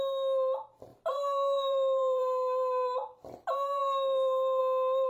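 Beagle howling at a steady pitch: one howl ends about half a second in, then two more long howls of about two seconds each follow with short breaths between.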